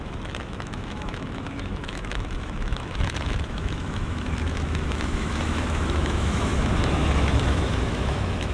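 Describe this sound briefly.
Rain falling on an umbrella overhead, a dense crackle of countless small drop ticks.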